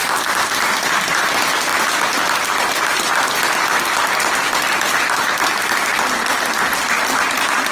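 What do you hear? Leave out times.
Audience applauding.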